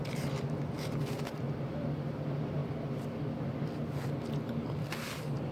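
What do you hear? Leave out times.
Steady low hum with scattered light clicks and handling noises.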